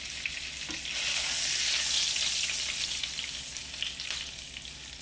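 Pork-rind-breaded cod fillets frying in hot bacon grease in a pan: a steady sizzle that swells and then eases off. A sharp click about four seconds in.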